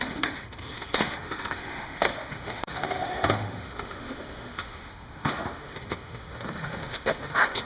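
Skateboard wheels rolling on concrete, with sharp clacks of the boards striking the ground several times.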